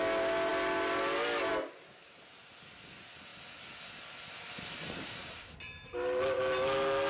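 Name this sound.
steam whistle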